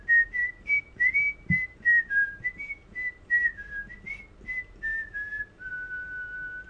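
A person whistling a bright little tune: a run of quick notes hopping up and down, then one long held note for the last couple of seconds.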